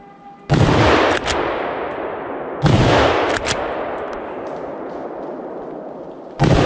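Three hunting-rifle shots, about two and four seconds apart. Each report rolls away as a long echo through the woods.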